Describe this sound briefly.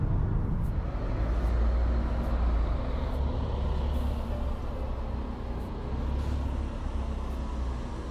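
Road and wind noise inside the cabin of an electric van cruising at highway speed, a strong low rumble with no engine note.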